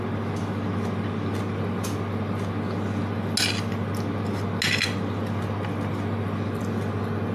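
A metal spoon clinks against a plate as rice is scooped: one sharp clink about three and a half seconds in, then two quick clinks a second later. A steady low hum runs underneath.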